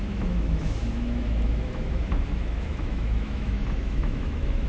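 Low, steady rumble, with a few faint clicks over it.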